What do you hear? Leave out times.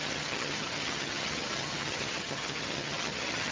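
Crushed-stone railway ballast pouring from a track maintenance machine's chute onto the track bed: a steady, even rush of falling stones, with the machine running.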